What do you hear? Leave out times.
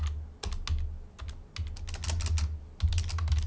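Computer keyboard typing: rapid keystrokes in bursts with short pauses, as lines of code are deleted and a new line is typed.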